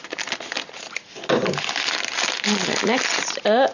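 Thin black plastic blind-bag wrapper crinkling as it is cut with scissors and torn open to free a vinyl mini figure. Near the end a wordless voice rises and falls in pitch.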